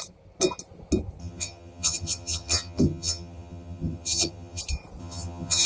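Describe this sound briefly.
Light metallic clicks and clinks from work on a spoked e-bike wheel during truing.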